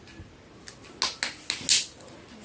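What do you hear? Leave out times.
Sharp plastic clicks, about a dozen at uneven spacing, as the Samsung Galaxy A51's frame clips snap into place while the phone is pressed together around its edges.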